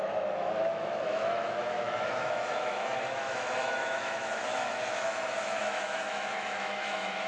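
Racing outboard engines running at high revs, a steady drone that drifts slightly in pitch, over a hiss of rushing water and wind.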